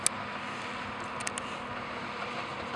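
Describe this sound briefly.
Douglas DC-3's twin radial piston engines idling with the propellers turning.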